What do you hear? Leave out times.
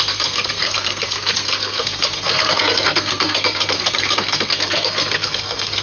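Wire whisk beating egg yolks in a stainless steel bowl, its wires clicking rapidly against the metal.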